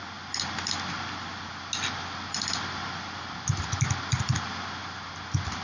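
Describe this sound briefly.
Computer keyboard and mouse clicks: a few single clicks.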